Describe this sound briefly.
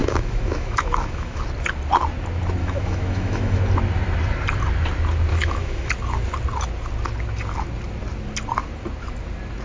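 Close-up eating sounds of rambutan: chewing the fruit flesh and tearing open the hairy rinds, with scattered small clicks.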